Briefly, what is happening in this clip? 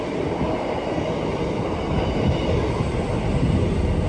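Container freight train rolling past at close range: steel wheels rumbling and clattering on the rails.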